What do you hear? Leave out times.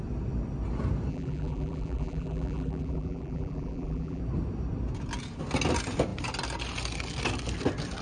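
A frozen-meal vending machine aboard a ferry: a few clicks and a short beep as a meal is bought.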